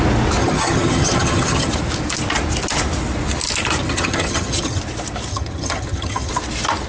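Scattered light clicks and taps of hands and tools working a drive belt off an engine's pulleys, with a few sharper clicks among quieter handling noise.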